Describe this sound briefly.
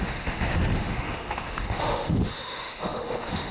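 Wind rushing over the microphone of a camera riding on a mountain bike at speed, over the rumble and rattle of the tyres and frame on a rough dirt trail.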